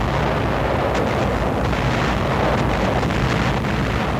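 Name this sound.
explosion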